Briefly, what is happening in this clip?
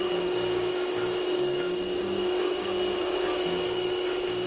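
Electric stand mixer running steadily, its beaters creaming butter, eggs and brown sugar into a cake batter in a steel bowl, with a constant motor hum and a thin high whine.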